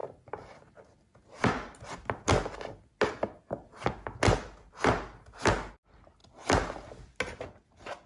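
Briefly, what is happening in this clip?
Chef's knife chopping peeled pumpkin into chunks on a plastic cutting board.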